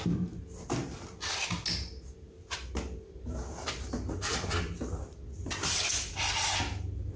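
Avocados being placed by hand into a cardboard box: irregular knocks and scrapes of fruit and hands against the cardboard, with one longer, louder rubbing scrape about two-thirds of the way through.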